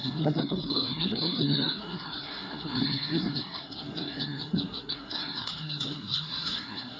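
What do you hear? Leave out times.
Small songbird chirping and singing in short repeated phrases, over a low rumbling noise.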